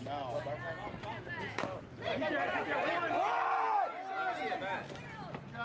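Baseball spectators talking and shouting, growing loud about two seconds in, just after a single sharp crack.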